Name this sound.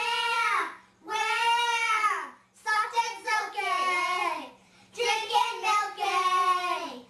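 child singing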